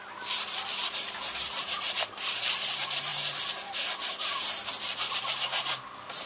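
Rubber-gloved hand rubbing baking soda paste over the inside of an oven in quick back-and-forth strokes, a scratchy swishing. It pauses briefly a little over two seconds in and stops about six seconds in.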